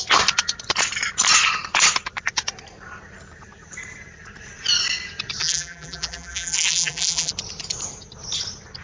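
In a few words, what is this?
monkey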